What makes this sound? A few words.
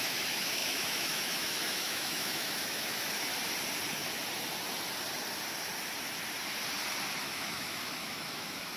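ocean waves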